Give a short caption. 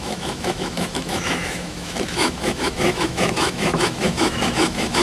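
Natural stone ledger panel scraped back and forth against the mortar on a concrete-block wall as it is worked into place.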